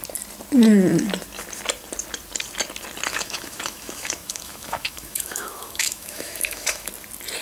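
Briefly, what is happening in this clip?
Close-up eating sounds of a person biting into and chewing boiled Georgian khinkali dumplings: soft wet mouth clicks and smacks throughout.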